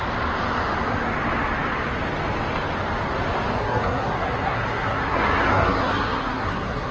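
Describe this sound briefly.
Double-stack intermodal freight train rolling past at close range: the steady rush and rumble of steel wheels on the rails under loaded container well cars.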